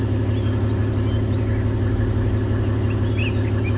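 A vehicle engine idling steadily, with a few short bird chirps over it.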